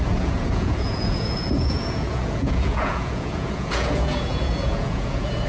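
New-style MBTA Red Line subway car coming to a stop at a station: a steady low running rumble with a few thumps and a brief thin high brake squeal about half a second in, then a sharp click about three and a half seconds in before the doors slide open.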